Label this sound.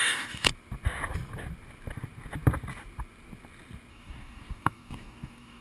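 handling noise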